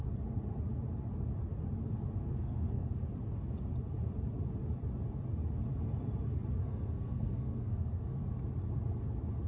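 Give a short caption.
Steady rumble of a car cruising at freeway speed, heard from inside the cabin: road and tyre noise.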